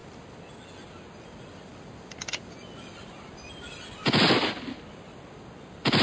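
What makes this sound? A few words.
gunshot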